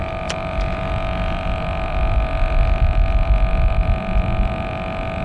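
A steady hum made of several fixed tones, over a low, uneven rumble that swells in the middle, with one sharp click about half a second in.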